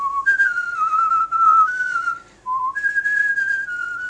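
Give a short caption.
A person whistling a slow tune.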